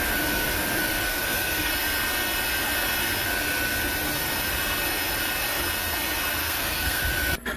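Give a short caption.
Electric belt grinder running while a steel damascus knife blade is ground on the belt, a steady hiss of steel on abrasive.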